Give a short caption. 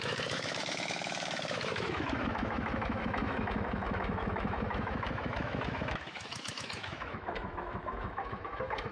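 Single-cylinder Kubota RD65 diesel engine of a walk-behind hand tractor chugging steadily as it works a flooded rice paddy.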